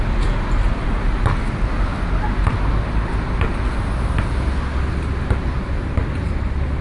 Birdsong, Playing basketball, The weather is very hot, Traffic Sound, Aboriginal tribes
Binaural recordings